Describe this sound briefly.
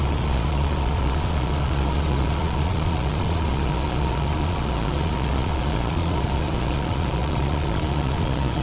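Steady drone of a Cessna's piston engine and propeller in flight, holding an even pitch throughout.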